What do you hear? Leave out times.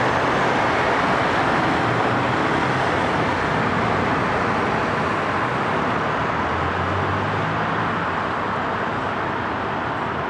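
Steady city street traffic heard from above: cars, buses and trams running past, with a low engine hum.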